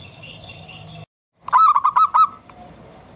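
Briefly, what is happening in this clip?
Zebra dove (perkutut) singing.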